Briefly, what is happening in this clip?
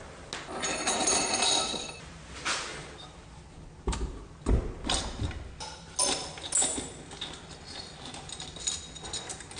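Yamaha XT225 engine being taken apart with hand and power tools.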